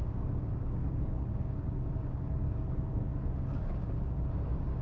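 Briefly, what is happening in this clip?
Peterbilt 579 semi truck's diesel engine and road noise heard inside the cab while cruising on the highway: a steady low drone, with a few faint clicks.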